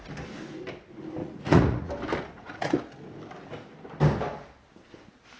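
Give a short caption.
Rummaging through a rolling tool-chest drawer: metal tools clattering, with several sharp knocks.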